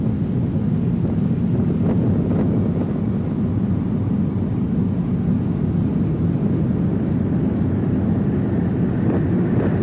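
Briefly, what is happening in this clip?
Steady wind buffeting the microphone and water rushing past a ship under way.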